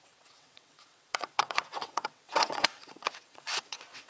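Irregular clicks, taps and scraping of a small camera lens and its mount being handled and taken off, starting about a second in after a quiet moment.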